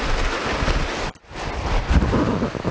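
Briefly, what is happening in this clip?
Strong gusting wind and rain in a storm, buffeting the microphone with a heavy low rumble, with a plastic silage tarp flapping and rustling in the wind.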